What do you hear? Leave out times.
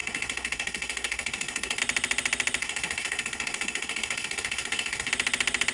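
Reciprocating impact engraving handpiece on a flex shaft, driven into a steel punch face.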